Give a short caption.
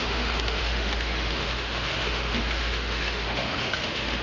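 Eight-week-old piglets making breathy sniffs with their snouts pressed against the camera, heard as a steady, dense rustling noise.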